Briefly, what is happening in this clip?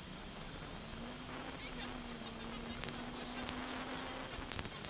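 Peugeot 106 XSI rally car at speed, heard from inside the cockpit: the engine runs at high revs with a thin high whine that follows them, with short knocks now and then.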